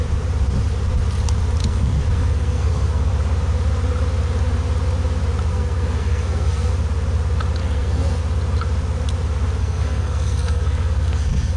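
A swarm of honeybees buzzing steadily: the dense, even hum of thousands of wings.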